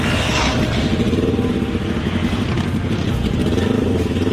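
An engine running steadily at a fast, even beat, with no revving.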